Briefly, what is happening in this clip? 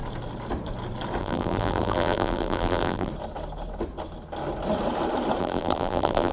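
Bernina B 770 computerized sewing machine with its embroidery module stitching a design through a coiled rope base.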